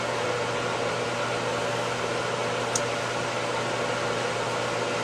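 Steady room hum and hiss, even in level throughout, with one brief, faint high click about three seconds in.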